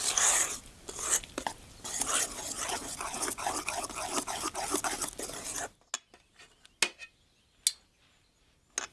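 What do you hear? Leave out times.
Metal wire whisk beating pumpkin batter in an enamel bowl: repeated scraping, clinking strokes.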